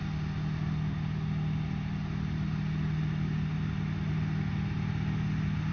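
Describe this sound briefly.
Diesel engine of a LiuGong motor grader running under load as its front blade pushes gravel, a rough low rumble.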